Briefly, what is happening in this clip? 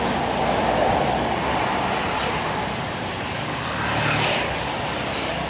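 Road traffic going by on a street: motor vehicles pass one after another.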